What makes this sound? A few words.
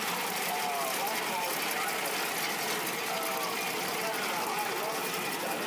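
tractor engine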